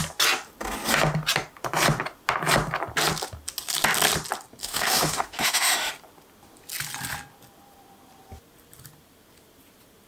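A chef's knife chopping celery stalks on a cutting board: a quick run of chops, two or three a second, that stops about six seconds in. A brief rustle follows as chopped cabbage is pushed together on the board.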